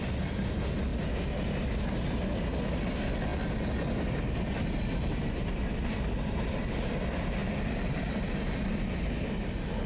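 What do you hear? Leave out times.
Freight cars of a long Norfolk Southern mixed freight (lumber-loaded centerbeam flatcars, steel-coil cars and autoracks) rolling past: steel wheels on rail, a loud, steady rumble.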